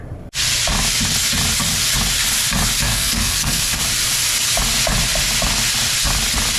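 Ground sausage sizzling in a hot skillet while a hamburger separator chops and scrapes it against the pan in quick repeated strokes. The sizzle starts abruptly about half a second in, after a quieter moment.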